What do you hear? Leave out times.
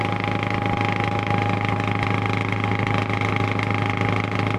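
Scania 144L 530's V8 diesel on open pipes at a steady motorway cruise: a constant deep drone with a thin steady whine above it, heard from a car running alongside.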